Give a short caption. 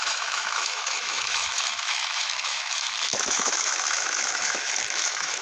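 Battery-powered Real Steam Percy toy engine switched on: a steady rattling, crackling hiss that starts suddenly, with a few knocks of handling along the way.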